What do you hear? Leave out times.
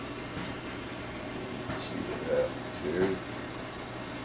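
Steady hiss of a small propane torch burning with a thin blue flame, a chunk of ice and snow held in the flame to melt it.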